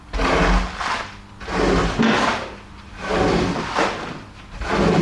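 Long-handled bristle scrub brush worked back and forth over a wet, shampoo-foamed hand-knotted Persian rug, swishing and scraping through the pile in slow, regular strokes. There are four strokes, about one every second and a half.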